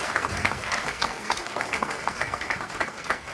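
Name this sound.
applause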